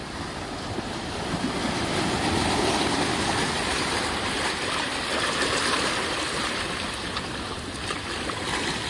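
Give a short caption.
Ocean surf washing onto a beach.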